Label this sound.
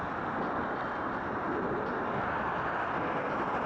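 wind noise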